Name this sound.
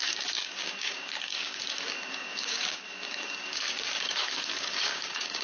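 card wrapper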